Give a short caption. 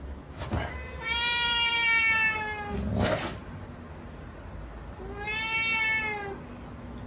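A cat meowing: three long, drawn-out meows, with a few sharp knocks in between them.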